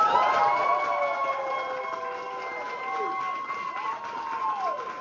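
Audience applauding and cheering, with long whoops rising over the clapping, some dropping away at their ends.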